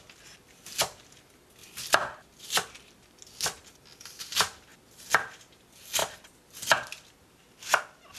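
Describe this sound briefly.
A kitchen knife slicing bok choy stems on a wooden cutting board.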